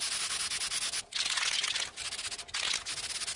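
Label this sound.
spray can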